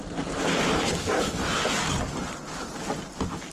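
Kayak paddle dipping and splashing in calm water, with a few sharp knocks and a louder rush of splashing between about a half and two and a half seconds in.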